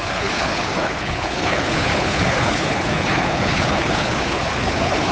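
Ocean surf: small waves breaking and washing up onto a sandy beach, a steady rushing that swells slightly.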